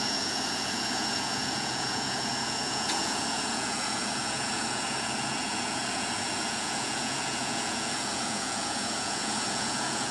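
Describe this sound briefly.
Truck-mounted borewell drilling rig's air compressor and its diesel engine coming on suddenly.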